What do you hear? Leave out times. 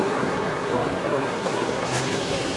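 Ocean surf breaking and washing over a rock ledge.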